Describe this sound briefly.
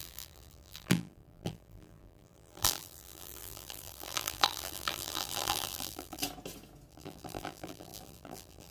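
Plastic beads, sequins, coins and grit being tipped and scattered onto carpet: scattered knocks and rustles.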